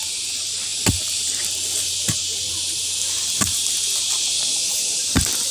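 A hand hoe striking soil in a series of short, dull thuds about one to two seconds apart, over a steady high-pitched hiss of insects.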